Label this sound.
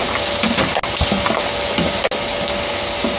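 clicks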